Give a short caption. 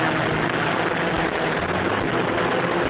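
Sport motorcycle engine pulling hard at speed, its pitch rising and falling with throttle and gear changes, under a constant loud rush of wind over the microphone.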